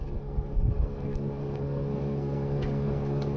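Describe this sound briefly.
A cat eating wet food and kibble from a plastic plate, with faint scattered chewing clicks, over a steady low mechanical hum.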